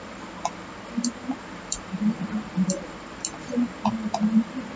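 Computer mouse clicking while a 3D model is being worked on: about eight short, sharp clicks at irregular intervals, with faint low sounds between them.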